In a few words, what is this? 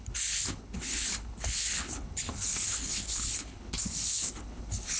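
paper rubbing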